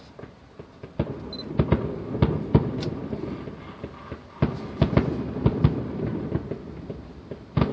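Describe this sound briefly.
Distant aerial fireworks display: a rapid, uneven string of bangs and crackles over a low rolling rumble.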